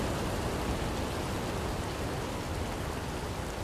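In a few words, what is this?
pigeon flock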